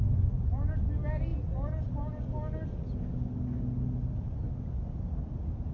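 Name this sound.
crowd voices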